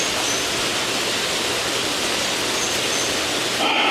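Steady hiss of heavy rain falling around a porch. A bird gives faint, short, high two-note chirps twice, and a brief louder breathy sound comes right at the end.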